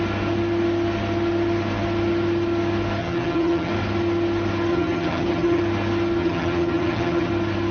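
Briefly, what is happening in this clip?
Factory machinery running steadily: a constant loud mechanical drone made of several steady tones, the strongest mid-pitched, over a low hum and a hiss of machine noise.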